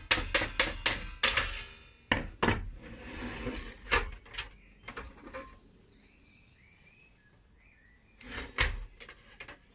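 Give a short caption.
Clanks and rattles of a sheet-steel toy cash register's parts being handled and taken apart.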